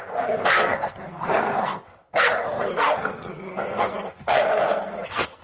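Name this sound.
dog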